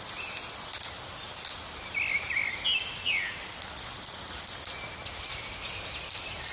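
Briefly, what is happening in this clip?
Steady high drone of crickets and other insects.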